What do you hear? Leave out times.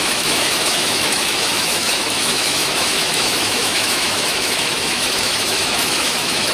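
Hail and heavy rain from a passing squall pelting the windows and balcony.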